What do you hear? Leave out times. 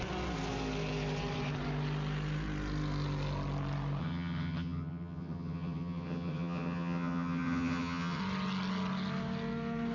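GT3 race cars passing one after another at racing speed, their engine notes rising and falling as they rev through the gears and brake.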